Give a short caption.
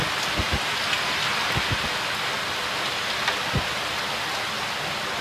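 Heavy rain falling steadily, a continuous hiss.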